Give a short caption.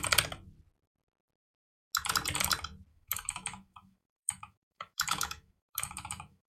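Computer keyboard typing in fast runs.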